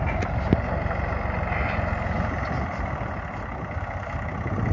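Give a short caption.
Massey Ferguson 350 tractor's three-cylinder diesel engine running steadily as it pulls a rotary hay tedder through cut grass.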